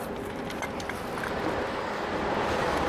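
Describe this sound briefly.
Steel lifting chains being handled on a crusher rotor.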